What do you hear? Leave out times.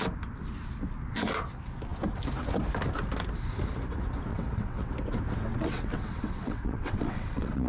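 Plastic inner fender liner of a Chevy Silverado being pulled free by hand: irregular sharp clicks and knocks of push-pin clips popping and plastic flexing.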